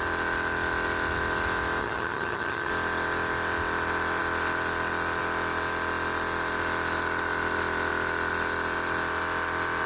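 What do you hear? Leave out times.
Small air compressor running steadily, supplying a paint spray gun: a constant hum made of many steady tones.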